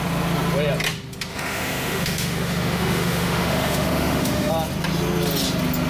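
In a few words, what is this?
forklift engine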